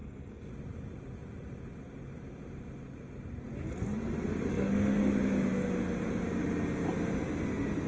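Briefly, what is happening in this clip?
Diesel engine of a SANY motor grader running while it grades the gravel road base.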